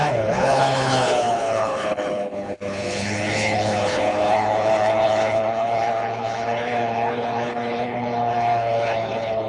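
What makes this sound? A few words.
race boat engine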